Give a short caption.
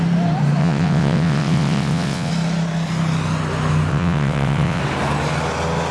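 City street traffic: motor vehicles running and passing, with people talking in the background.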